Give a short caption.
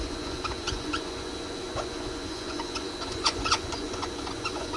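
Scrubbing flux off a circuit board's solder side with isopropyl alcohol: irregular bursts of small scratchy strokes and clicks, coming in clusters, over a steady faint background hum and high whine.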